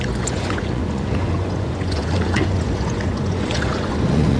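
Water lapping and splashing against the shore, with scattered small splashes, over a steady low engine hum from a boat motor.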